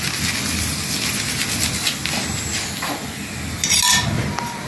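A metal spoon tapping and scraping on a paratha and the iron tawa beneath it: a few light clicks, then a sharp metallic clink about three and a half seconds in.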